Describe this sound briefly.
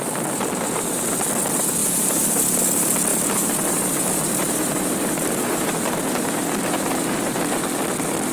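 Steady rush of wind on the microphone over the drone of a vehicle engine, recorded from a vehicle moving along a road.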